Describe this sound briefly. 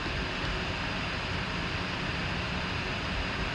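Steady background hiss and low hum of room tone, with no distinct events.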